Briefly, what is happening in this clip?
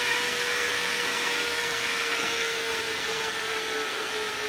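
AC Infinity Cloudline S8 8-inch inline duct fan running at full speed: a steady rush of air with a motor hum.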